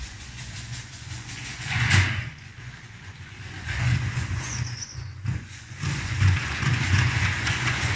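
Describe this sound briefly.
Lego 12-volt model train running on plastic track.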